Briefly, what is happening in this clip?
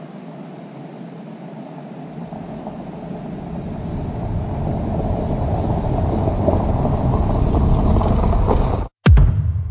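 Jeep Renegade with its 1.0-litre turbo three-cylinder petrol engine driving toward the camera over a leaf-covered forest road. The engine and tyre noise grow steadily from faint to loud.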